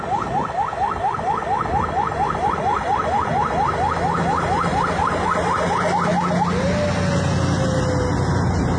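A Mercedes-Benz Actros heavy-haul truck's diesel engine grows louder as it approaches and passes hauling an oversized load, followed by the rushing of its long multi-axle trailer's tyres. Over the engine a rapid chirping warning siren sounds, about five rising chirps a second, which stops about six and a half seconds in and is followed by a single falling tone.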